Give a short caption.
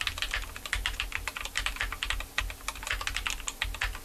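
Continuous fast typing on a Keychron Q3 mechanical keyboard, a gasket-mounted aluminium TKL fitted with lubed JWK Ultimate Black linear switches and SA-profile PBT keycaps. The keystrokes run in quick runs.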